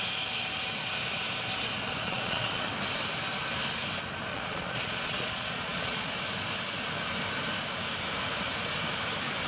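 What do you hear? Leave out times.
Air ambulance helicopter running on the ground: a steady turbine whine over a constant engine and rotor noise.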